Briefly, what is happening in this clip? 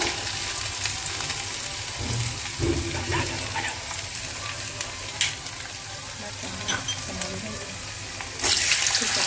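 Potato sticks deep-frying in hot ghee: a steady sizzle with a few sharp pops.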